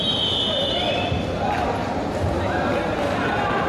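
A referee's whistle blown once at the start, a single high tone held for just over a second and dropping slightly at the end, over the steady chatter and shouts of a crowd in an indoor sports hall.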